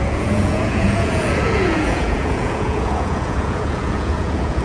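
Steady low rumble of city street traffic and motor vehicle engines.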